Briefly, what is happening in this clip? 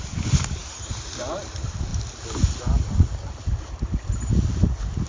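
Footsteps and rustling through dry grass: many irregular short crackles and brushes, with quiet, indistinct voices now and then.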